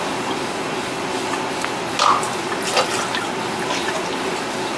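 Methanol poured from a plastic bottle through a plastic funnel, faint liquid sounds over a steady background hum. A sharp knock about two seconds in, with smaller clicks around it.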